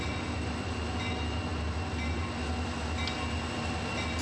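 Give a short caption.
CSX freight train's diesel locomotives rumbling steadily as they approach.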